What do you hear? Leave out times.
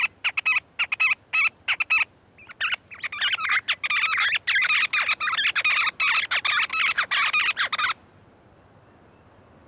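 A Lahori bird calling: a few short chirps.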